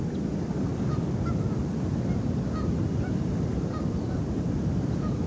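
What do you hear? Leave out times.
Steady rush of river water pouring over a low weir, with some wind on the microphone.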